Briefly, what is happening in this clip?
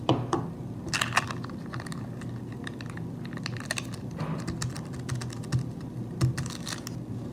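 Thin kite paper being folded, creased and smoothed by hand: soft rustles and crinkles with scattered light taps and a few sharper clicks, over a steady low hum.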